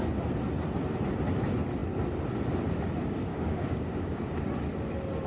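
Ride noise inside an R188 7-line subway car on elevated track: a steady rumble of wheels on rail with some rhythmic clicking over the joints as the train slows into a station. Near the end a faint whine falls slightly in pitch as the train brakes.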